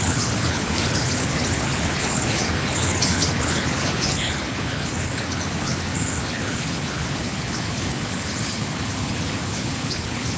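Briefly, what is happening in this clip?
Outdoor ambience: small birds chirping in quick, high-pitched calls over a steady low rumble.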